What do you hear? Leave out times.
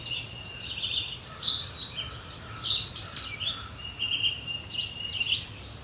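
Several wild birds singing and calling in a morning chorus.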